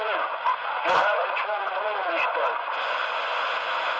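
CB radio receiving a transmission: a voice comes through the radio's speaker, thin and tinny, over steady static hiss, with no words that can be made out.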